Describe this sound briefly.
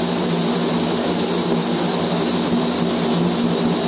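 Flux-cored arc welding overhead in a steel compartment: the arc runs without a break, a steady hiss over a low hum.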